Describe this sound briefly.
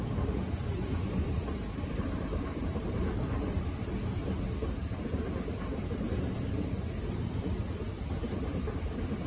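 A Metro Trains Melbourne HCMT electric train running through the station without stopping. Its steady low wheel-and-rail running noise grows louder as it comes close and eases as it draws away.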